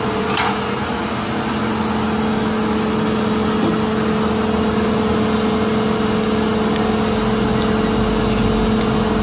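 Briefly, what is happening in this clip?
Shuttle-tray high-frequency plastic welding machine running with a steady hum of two held tones, broken by several short sharp hisses and clicks as the tray and press cycle.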